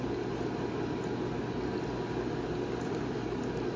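Steady low rushing background noise with a few faint, small clicks over it.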